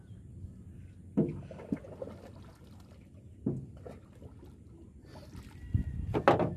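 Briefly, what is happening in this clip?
Water sloshing and trickling around a small wooden boat as it is pushed along with a wooden pole, with scattered splashes and knocks.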